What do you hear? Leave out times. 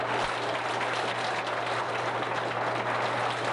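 Audience applauding steadily.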